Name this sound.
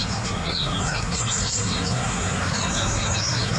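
white-eye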